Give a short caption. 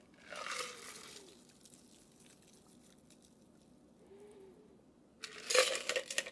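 Ice clinking and rattling in a metal cocktail shaker tin as a shaken cocktail is double-strained through a fine-mesh strainer into two glasses.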